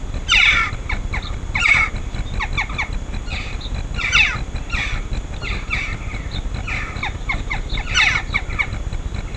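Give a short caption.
A small flock of jackdaws calling.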